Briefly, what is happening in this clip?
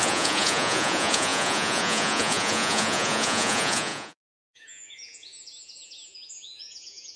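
Birds chirping and trilling on and on in a steady background chorus.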